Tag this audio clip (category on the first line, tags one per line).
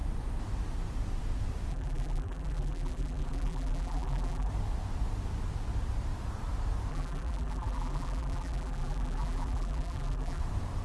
Soundscapes > Nature
meadow
alice-holt-forest
soundscape
phenological-recording
raspberry-pi
natural-soundscape
field-recording
nature